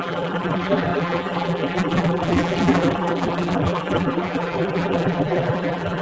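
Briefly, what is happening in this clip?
A fireworks market's stock exploding in a fire: a continuous dense barrage of crackling and popping fireworks.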